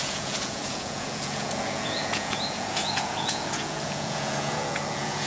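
An engine running steadily, a low even hum, with a few short high chirps around the middle.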